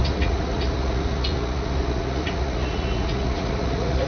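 Steady low rumble of background noise with a faint even hum running through it and a few light, scattered clicks.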